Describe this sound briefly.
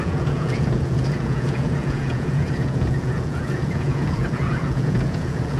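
Kiddie ride train running steadily along its narrow-gauge track, its drive giving off a constant low drone over a rumble from the running gear.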